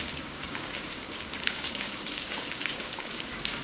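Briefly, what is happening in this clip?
Steady tropical rain falling on rainforest foliage, with many individual drops striking close by as separate sharp taps over the even hiss of the downpour.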